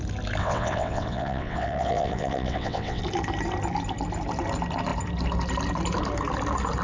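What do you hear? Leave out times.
Liquid pouring steadily into a vessel, its pitch rising slowly as it fills.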